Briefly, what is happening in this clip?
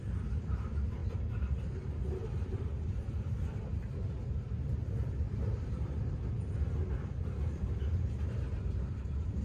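Freight train boxcars rolling past: a steady, heavy rumble of steel wheels on the rails.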